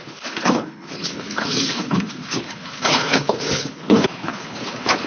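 Handling noises and rustling as a front door is opened on the way out, with a sharp latch-like click about four seconds in, the loudest sound.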